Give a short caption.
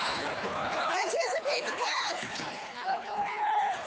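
Basketball game sound in a gymnasium: a basketball bouncing on the hardwood court amid spectators' and players' voices, echoing in the large hall.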